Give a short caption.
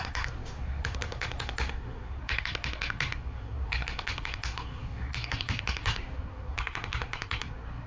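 Typing on an AM Neon 80 mechanical keyboard with Gateron Icy linear switches, FR4 plate, leaf-spring mount and full foam.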